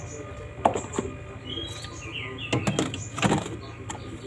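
Plastic food containers knocked and shifted on a refrigerator shelf, a few sharp clicks and knocks, with small birds chirping in the background.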